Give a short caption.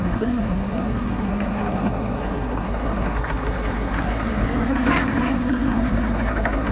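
Sailboat's inboard engine running steadily, heard from inside the cabin as an even drone with a low pulsing throb.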